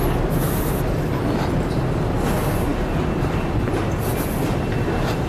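Steady low rumble and hiss of a large airport terminal hall, with a soft high swish repeating about every two seconds.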